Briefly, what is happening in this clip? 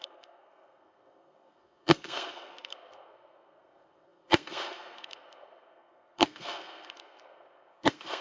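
Heritage Rough Rider .22 LR single-action revolver firing Winchester Super X 40-grain Power Point rounds.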